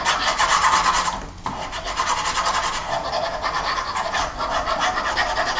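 Stylus rubbing back and forth across a drawing tablet to erase the board: a steady, faint, scratchy rasp with a short break a little under two seconds in.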